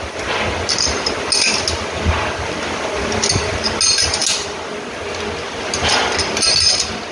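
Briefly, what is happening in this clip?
Metal clinks and knocks of a chuck key working the jaws of a large four-jaw lathe chuck as a disc workpiece is clamped.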